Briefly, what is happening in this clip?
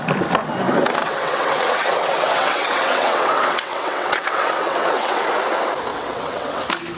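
Skateboard wheels rolling loudly on asphalt and concrete, a continuous rushing noise, broken many times by sharp clacks of the board hitting the ground during tricks.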